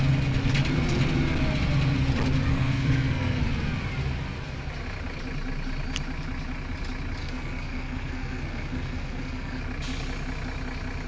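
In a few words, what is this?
bus engine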